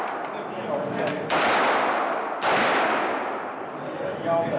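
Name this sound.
pistol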